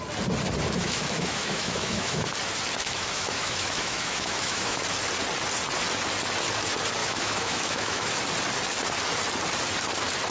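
Steady rain falling, with scattered sharp drop hits close by; it sets in abruptly just after the start.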